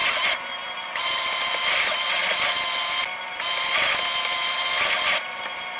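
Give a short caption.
Electric drive motors of a Jabo 2 bait boat running, heard from inside the hull as a loud, steady whine of several high tones. The sound steps down in level a few times and picks up again.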